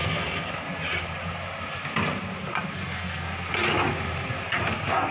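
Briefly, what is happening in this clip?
Komatsu hydraulic excavator's diesel engine running steadily under load, with intermittent sharp cracks of branches and timber breaking as it clears felled trees.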